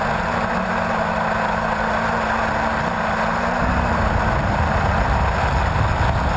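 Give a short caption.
Blade 350QX quadcopter's brushless motors and propellers buzzing steadily in flight.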